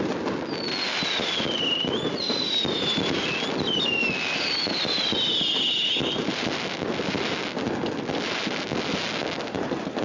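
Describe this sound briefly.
Fireworks display.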